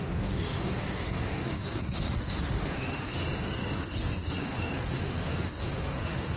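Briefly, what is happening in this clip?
Insect chorus: a steady high-pitched drone with rows of short, repeated chirps above it, and a few faint bird calls.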